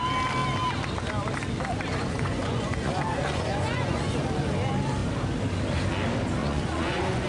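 Four-cylinder race cars' engines running on the track as a steady low rumble, with people talking close by over it.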